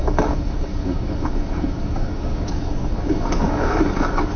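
Scattered faint clicks and scraping as the corrugated plastic underbelly of an RV trailer is cut and pushed back against the steel frame.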